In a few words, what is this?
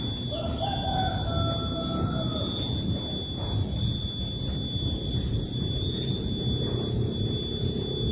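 rooster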